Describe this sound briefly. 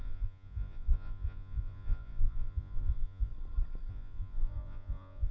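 Mountain bike on a dirt forest trail, heard from a handlebar-mounted camera: a continuous low rumble and thumping of the frame and wheels over rough ground. It is first pushed uphill.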